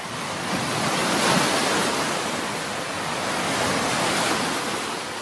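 Ocean surf washing onto a sandy beach, a steady hiss that swells and eases twice.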